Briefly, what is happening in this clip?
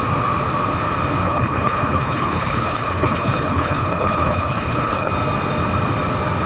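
AirTrain JFK car running at speed, heard from inside the car: a steady rumble of wheels on the guideway under a steady high whine from its linear induction motors.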